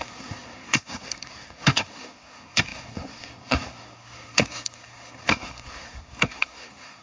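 Pickaxe striking packed earth and stones over and over, about one blow a second, with about ten sharp strikes in all. The digger says he is not sure, but the blows give a hollow sound, as if over a void underground.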